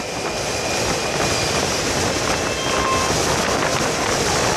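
Steady wind and road rush from a Honda Activa scooter riding at road speed, slowly growing louder, with a car passing close alongside near the end.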